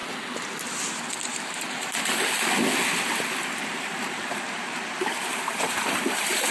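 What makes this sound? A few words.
water splashing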